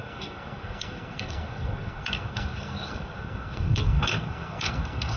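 Handling noise: a string of sharp clicks and knocks over a steady low rumble, the loudest pair about four seconds in.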